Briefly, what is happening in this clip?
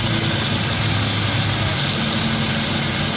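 Strips of beef sizzling in a frying pan.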